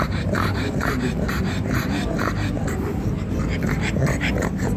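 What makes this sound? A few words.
dog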